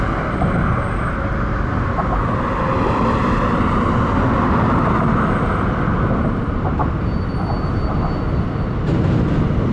Delancey St/FDR Dr, New York, NY, USA - Crossing the Williamsburg Bridge to Brooklyn
Sounds of traffic leaving Manhattan.
Zoom H6
NYC, New York, USA, August 2019